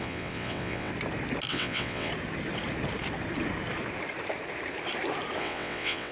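Canoe moving on calm sea, with a low steady wash of water against the hull. A quick run of sharp knocks about one and a half seconds in is the loudest sound, with a few fainter clicks later.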